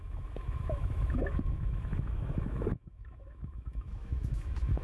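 Muffled underwater water movement, sloshing and gurgling against a submerged camera housing as a pike is held in the water by hand. It breaks off abruptly about three seconds in, then resumes.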